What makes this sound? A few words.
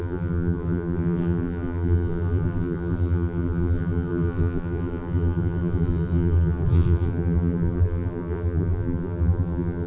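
hum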